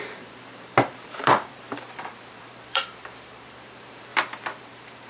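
Handling noise from a white MacBook laptop and a USB cable: a handful of light clicks and taps, the sharpest about three seconds in with a brief ring.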